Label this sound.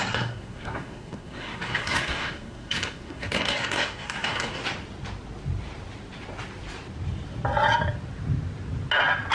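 plastic bag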